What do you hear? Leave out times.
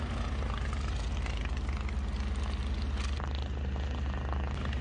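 A pressure washer running steadily, a low engine hum under the hiss of a high-pressure water jet blasting wooden tables and paving slabs.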